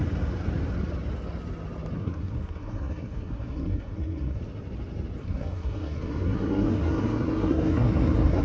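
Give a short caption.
Golf cart driving along.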